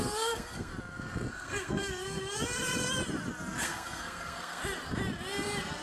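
Small two-stroke nitro engines of 1/8-scale GT RC cars running on a track. Their high-pitched notes rise and fall over and over as the cars accelerate down the straights and back off for the corners.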